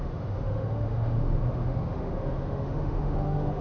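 MG Astor's engine heard from inside the cabin, pulling under acceleration, its note slowly climbing, over a steady road hum.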